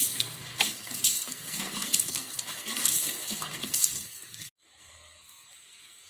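Water splashing and pouring from a bucket onto a motorcycle exhaust pipe as it is rinsed with fresh water, in irregular splashes. It cuts off suddenly about four and a half seconds in, leaving only a faint hiss.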